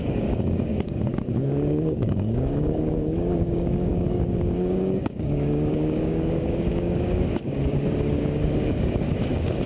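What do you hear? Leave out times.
Rally car engine running hard through the gears, its pitch climbing and dropping back at each shift, over and over.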